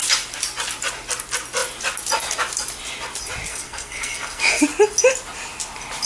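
Dog sniffing around as it searches for hidden treats, with quick clicks and puffs as it moves, then a few short rising whimpers about four and a half seconds in.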